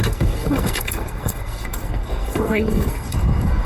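A sharp knock about a quarter of a second in, then light clinks and jingling like keys or a dog's harness tags as someone moves around a car, with a short voice sound near the end.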